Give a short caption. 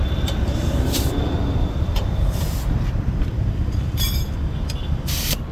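Roadside traffic running steadily.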